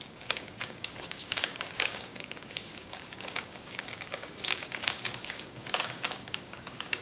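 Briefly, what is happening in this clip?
Kraft paper crinkling and crackling under the fingers as a many-layered origami model is folded and pressed into creases, with irregular sharp crackles throughout.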